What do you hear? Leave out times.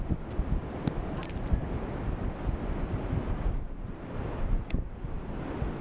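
Wind buffeting the microphone, a constant low rumbling roar, over the wash of ocean surf.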